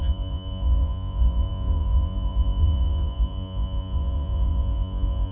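A faint, steady sine test tone with a fainter higher tone above it and a low hum beneath. This is a test signal through a Marantz 2245 receiver being driven into dummy loads during a power-output test.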